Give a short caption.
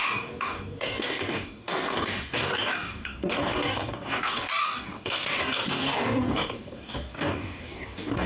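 Ceramic plates being dried with a cloth and put away into a kitchen cabinet. Two short rubbing swishes from the towel come first.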